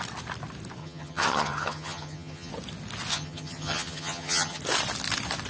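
Dry palm fronds rustling and crunching in irregular bursts as they are pushed aside by hand, the loudest crackle about a second in.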